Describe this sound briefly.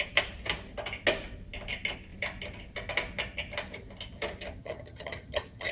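Small screwdriver backing the power supply's mounting screws out of a metal PC case: many irregular metallic clicks and scrapes as the tip turns in the screw heads.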